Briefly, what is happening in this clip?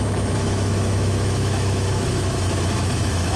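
Cessna 172's engine and propeller droning steadily on the landing approach, heard from inside the cabin.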